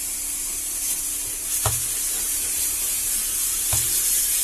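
Wooden rolling pin rolled by hand over dough on a stone countertop, with two soft knocks about two and four seconds in, over a steady hiss.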